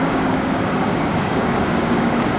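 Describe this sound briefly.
Diesel engine of a Volvo FL fire engine running and revving as the appliance pulls away.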